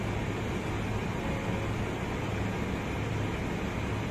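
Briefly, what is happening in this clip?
Steady drone of a sand barge's unloading machinery running: a low, slightly pulsing hum over a continuous rushing noise as sand is discharged from the hold.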